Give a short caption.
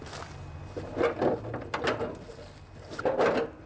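Irregular knocks, thumps and sharp clicks, about a dozen spread through.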